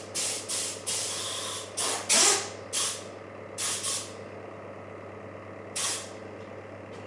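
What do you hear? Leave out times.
Short hisses of compressed air from a spray gun being triggered.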